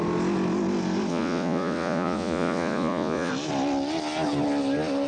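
Several grasstrack racing motorcycle engines running together, their pitch rising and falling as they rev, more unsteadily in the second half.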